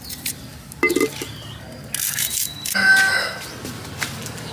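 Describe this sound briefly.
Crisp tearing and scraping of a knife peeling the papery skin off shallots, in a run of short sharp strokes, with birds calling in the background.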